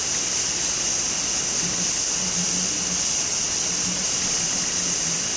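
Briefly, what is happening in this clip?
Steady hiss of room tone and recording noise with a faint low hum that comes and goes; no distinct knitting-needle clicks are heard.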